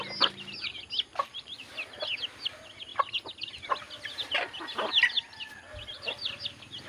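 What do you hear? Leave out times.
A flock of native chickens clucking and chirping while feeding on corn, a dense, continuous run of quick, high calls.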